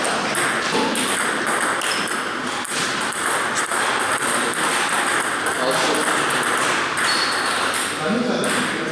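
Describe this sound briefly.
Table tennis balls ticking off bats and tables again and again, from the rally on the near table and from play at other tables in the hall, with voices talking in the background.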